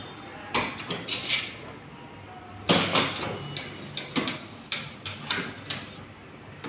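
Manual cup sealing machine being worked. The cup tray slides in and out with rattling metal clicks, and there is a loud clunk about two and a half seconds in as the sealing handle is pressed down.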